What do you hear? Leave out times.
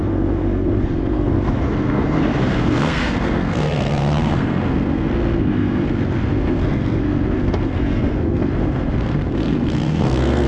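Husqvarna FC350 motocross bike's single-cylinder four-stroke engine revving up and down continuously under racing load. Short rushes of noise come a few times over a constant low rumble.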